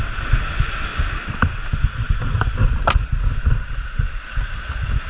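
Wind buffeting the microphone over surf washing on a sandy beach, a loud uneven rumble with a steady hiss, broken by a few short clicks.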